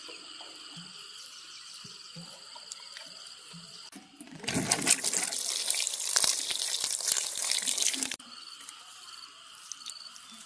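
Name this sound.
water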